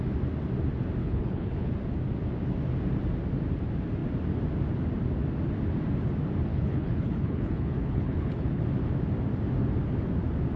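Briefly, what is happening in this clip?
Steady rush of fast, turbulent river current below a dam, mixed with wind buffeting the microphone.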